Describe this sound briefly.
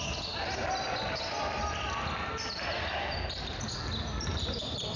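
Basketball game sounds in a large, echoing sports hall: the ball being bounced and dribbled on the wooden court, with players' voices calling out over it.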